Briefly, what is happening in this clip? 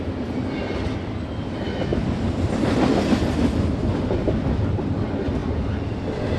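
Train cars rolling past at track speed. The wheels clatter over the rail joints in a steady, repeating rhythm, with a high squeal from the wheels at times.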